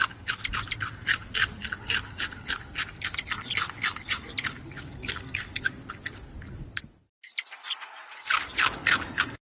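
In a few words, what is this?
birds, rabbits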